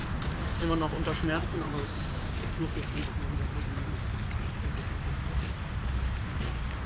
winter day ambience on CAU campus
students walking by leaving the mensa on a winter day in 2010.